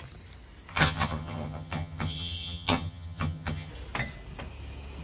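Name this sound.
vehicle door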